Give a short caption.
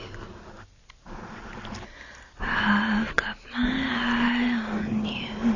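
A woman softly singing in a breathy, half-whispered voice close to the microphone, in two sung phrases with breathy pauses between them.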